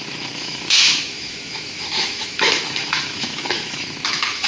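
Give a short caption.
Irregular light clicks and knocks of hard plastic and metal as a pop-can putt putt engine's tubes are fitted through the hull of a plastic toy boat.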